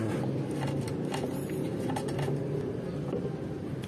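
Light handling noise from the stand mixer's opened gearbox as the idler roller and housing are worked by hand: a few small clicks and taps, one sharper click about three seconds in, over a steady low hum.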